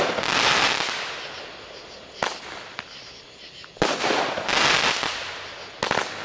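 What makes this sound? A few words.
fireworks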